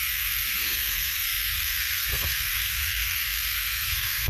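Steady faint hiss of background noise with no distinct event, and a short click with a brief dropout near the end.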